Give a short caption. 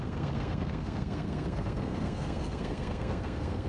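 Heavy wind buffeting the microphone at motorcycle top speed, a loud, steady rush. Underneath it, a Honda SP 125's single-cylinder engine runs flat out.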